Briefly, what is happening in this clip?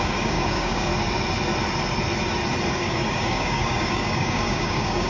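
Harbor Freight hand-held propane torch burning with a steady hiss, its flame heating aluminum pieces to brazing temperature.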